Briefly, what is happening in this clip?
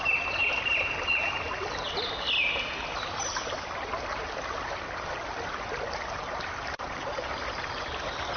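Small brook babbling steadily.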